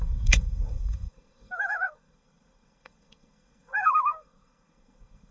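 Common loon giving two short wavering tremolo calls, about two seconds apart, after a low rumble that stops about a second in.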